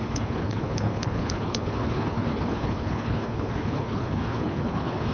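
A male Platypedia putnami cicada snapping its wings: six sharp, dry clicks in quick succession, about four a second, its call for a mate. A steady low traffic rumble runs underneath.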